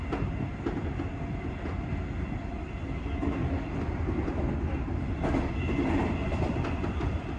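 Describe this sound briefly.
JR 201 series electric train running at speed, heard from the cab.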